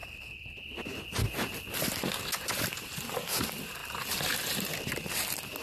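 Footsteps crunching through dry leaf litter, with twigs and undergrowth crackling and brushing past, and one heavy thump about a second in. A steady high insect drone runs underneath.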